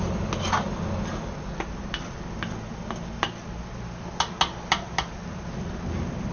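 Wooden spatula stirring ground pork in a wok and knocking against the pan, heard as scattered light clicks with a quick run of four sharp knocks about four and a half seconds in, over a low steady hum.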